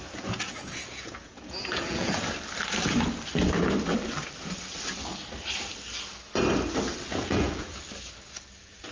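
Cardboard box and foam packing rustling and knocking as an air compressor is pulled out of its box and set down on the floor, with several thumps, the loudest a little past halfway.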